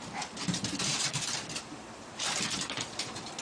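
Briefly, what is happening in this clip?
Two Maltese dogs play-wrestling on a hardwood floor.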